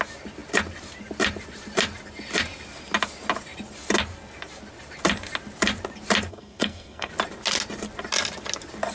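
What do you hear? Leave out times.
Kitchen knife chopping daikon radish and carrot on a wooden cutting board: irregular sharp knocks of the blade on the board.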